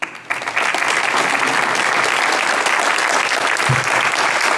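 Audience applauding: clapping starts a fraction of a second in and quickly builds to a steady, even patter of many hands.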